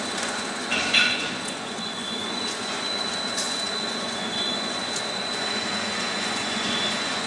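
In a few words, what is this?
packing machine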